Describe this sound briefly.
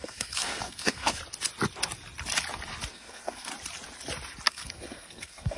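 Pig wallowing and rooting in a waterlogged mud hole: irregular wet squelches, slaps and splashes of mud and water, with the pig grunting now and then.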